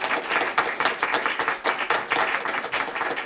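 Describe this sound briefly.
A roomful of people applauding.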